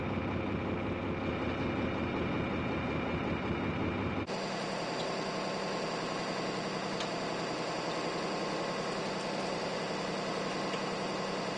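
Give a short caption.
John Deere tractor's diesel engine running steadily, heard from on the tractor, with a few faint clicks.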